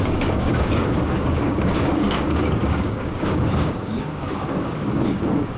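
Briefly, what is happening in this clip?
Tram running along the street, heard from inside the car: a steady low rumble from the wheels and motors on the rails, with short clicks and clatter over the track.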